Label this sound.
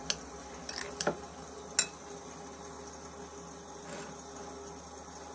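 spoon in bowl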